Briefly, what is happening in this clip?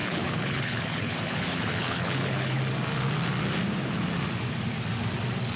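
Engines of several compact demolition derby cars running and revving together, a loud steady drone.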